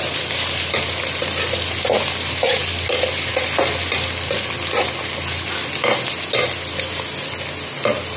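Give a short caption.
Sliced bitter gourd frying in hot ghee in a metal karahi, sizzling steadily while a spatula stirs it and scrapes against the pan in many short strokes.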